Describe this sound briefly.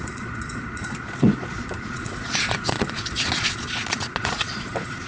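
Pages of a photobook being turned and handled, paper rustling and sliding against paper.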